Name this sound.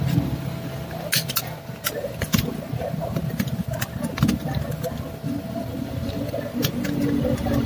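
vehicle engine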